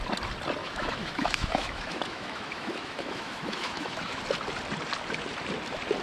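Flowing river water rushing and lapping at a concrete bank, with small irregular splashes as river weed is rinsed in the water by hand. Low wind rumble on the microphone dies away about two seconds in.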